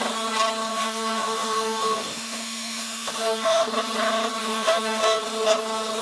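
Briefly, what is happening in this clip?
Makita random orbital sander running on pine boards.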